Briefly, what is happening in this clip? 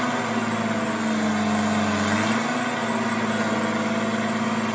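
Case 1830 Uni-Loader skid steer engine running steadily as the machine carries a heavy crated backhoe on its forks.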